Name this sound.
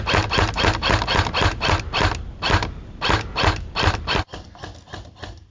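airsoft gun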